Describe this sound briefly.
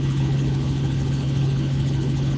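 Helicopter in flight, heard from on board: the engine and rotors make a steady drone with a strong, deep hum that does not change.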